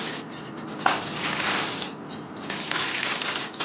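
Clear plastic garment polybag crinkling and rustling as hands pull it open and handle it, with a sharper crackle about a second in.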